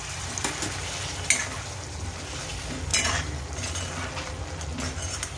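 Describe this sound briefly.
Metal ladle stirring crab curry in a stainless steel pan, with six or seven sharp metal clinks against the pan.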